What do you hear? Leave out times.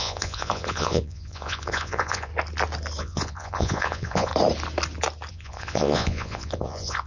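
French bulldog biting and chewing meat-stuffed okra: crisp crunches and wet chewing in irregular bursts, over a faint steady low hum.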